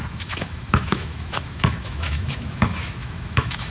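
Sharp thuds on concrete about once a second, five in all, over a steady high insect trill.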